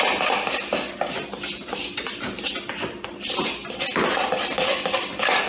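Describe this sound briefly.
Cooking utensils clinking, knocking and scraping against pots and pans in a string of sharp clicks.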